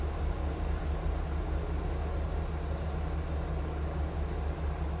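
KiHa 40-series diesel railcar pulling out of the station, its diesel engine running with a steady low drone.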